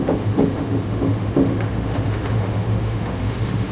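Dry-erase marker writing on a whiteboard, a run of short scratchy strokes in the first second and a half, then a whiteboard eraser rubbing across the board from about halfway on, over a steady low room hum.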